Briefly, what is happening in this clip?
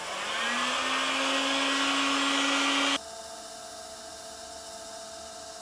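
Electric wood lathe switched on with a click.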